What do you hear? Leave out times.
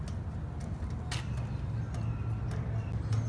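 Steel tire tools clinking and knocking against a loader's steel wheel rim as a tool is set up on it.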